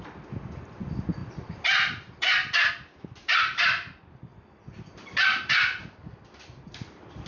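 Dog barking excitedly: about seven sharp, high-pitched barks in three quick bursts, with low scuffling between them.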